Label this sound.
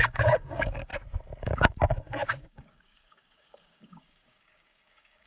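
water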